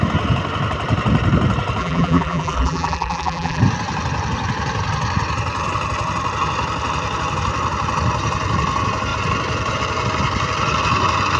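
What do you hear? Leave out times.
Two-wheel power tiller's 12-horsepower single-cylinder diesel engine running steadily under load while its rotary tiller churns dry stubble soil.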